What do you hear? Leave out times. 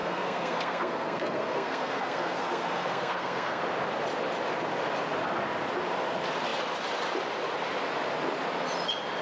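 Caterpillar 352F high-reach demolition excavator at work, a steady din of engine, hydraulics and dust-suppression water spray. Scattered sharp cracks and knocks of concrete breaking and debris falling cut through it.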